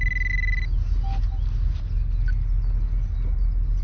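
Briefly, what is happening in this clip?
Metal detector beeping at a target.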